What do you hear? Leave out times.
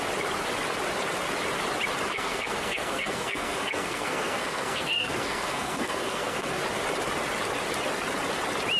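Canary chick begging with short, high peeps in quick bouts of two to six while it is hand-fed, over a steady hiss.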